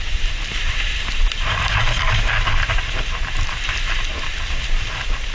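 Skis running through deep powder snow, a steady hiss with small clicks and a low rumble of wind on the microphone; a louder rush of snow about one and a half seconds in.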